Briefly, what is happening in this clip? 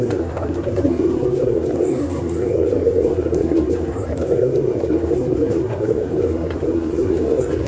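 Many Andhra pigeons cooing at once in a loft, their calls overlapping in a continuous warbling chorus over a steady low hum.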